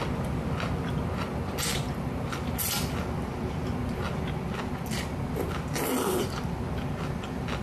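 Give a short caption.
A person eating cold kimchi noodle soup: slurping noodles and chewing, with many small wet mouth clicks.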